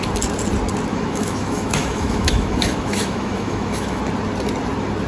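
Paper craft being handled: a few light paper rustles and taps over steady room noise, the sharpest about two seconds in.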